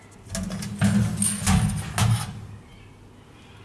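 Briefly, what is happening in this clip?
A steel rule and marker handled on a sheet of galvanized steel over a metal bench.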